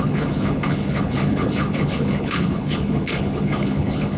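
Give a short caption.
Fish pieces being scraped and cut against the blade of a boti: quick repeated rasping strokes.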